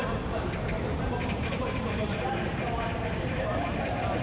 in the Park, After a rain, Traffic Sound, birds sound, The elderly and children
Zoom H2n MS+ XY
Taipei City, Taiwan, 28 July 2015, ~18:00